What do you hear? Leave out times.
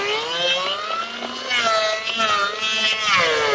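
Ridgid thickness planer running and cutting boards, with a loud, steady motor whine.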